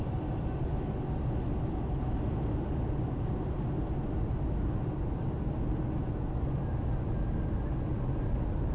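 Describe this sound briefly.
Steady road and engine noise inside a moving car.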